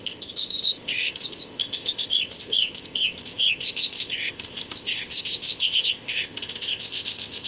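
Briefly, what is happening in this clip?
Black-browed reed warbler singing: a long run of quick, varied, repeated notes.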